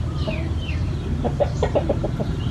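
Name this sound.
chicken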